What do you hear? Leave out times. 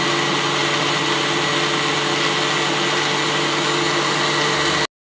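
Electric countertop blender running as it blends banana and avocado with milk into a smoothie.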